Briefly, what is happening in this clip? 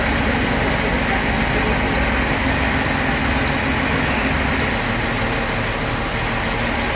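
A steady low engine hum under a rumble of wind on the microphone.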